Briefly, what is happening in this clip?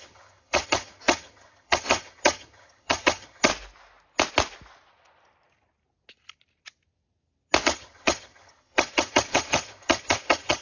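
Glock 44 .22 LR pistol firing round-nose rimfire ammunition: a string of sharp shots, many in quick pairs, after a couple of faint clicks.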